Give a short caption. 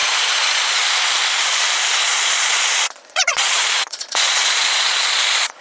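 Handheld gas torch flame hissing steadily against the padlock, cut off briefly a few times with short chirping glides as it comes back.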